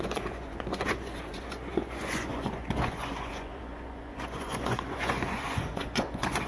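Sheets of drawing paper rustling and sliding as a hand leafs through a stack, with scattered light crackles and clicks throughout.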